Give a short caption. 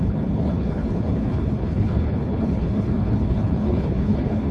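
Steady cabin noise inside an Embraer E175 jet in flight, an even low drone of airflow and its twin turbofan engines with no change in level.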